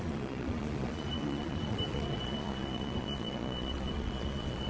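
Metro train rumbling through the station, with a steady high-pitched squeal that starts about a second in and holds.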